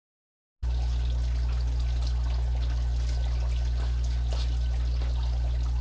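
Water pouring and trickling into a garden fountain's basin, over a steady low hum. The sound cuts out completely for about a second just after the start.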